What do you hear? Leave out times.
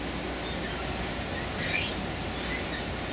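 Steady rumble of a passenger train car rolling slowly, heard from inside the coach, with scattered faint short high squeaks.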